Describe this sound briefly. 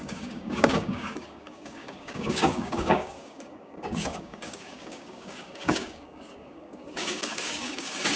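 Tissue paper rustling and crinkling as a gift box is unwrapped.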